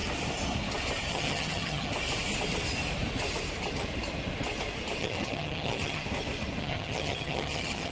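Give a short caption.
Pakistan Railways GEU40 diesel-electric locomotive hauling an express through a station without stopping.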